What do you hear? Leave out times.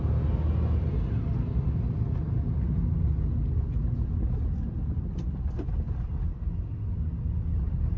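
Cabin sound of a 2000 Qvale Mangusta on the move, its Ford Mustang Cobra V8 running with steady road rumble.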